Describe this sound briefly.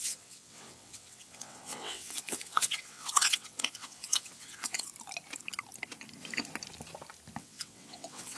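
Close-miked eating of frozen soft-ripe persimmon (seedless Cheongdo bansi): biting and chewing the icy, sticky flesh, with many sharp, irregular wet clicks and crackles. A wooden spoon scoops pieces from a small plate between bites.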